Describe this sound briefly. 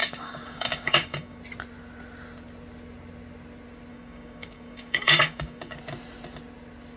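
Scattered light clicks and clinks as a roll of tear tape is handled and its tape pulled off over a craft mat.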